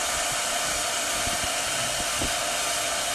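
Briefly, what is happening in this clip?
Handheld electric power tool running steadily as it cuts along a wooden beam, a loud whine with a rushing noise.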